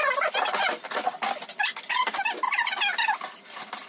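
Plastic roller-shutter box cover being pried open and pulled away: irregular clicks and knocks, with short high squeaks.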